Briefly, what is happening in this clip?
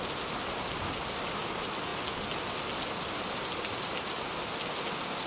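Heavy rain pouring steadily.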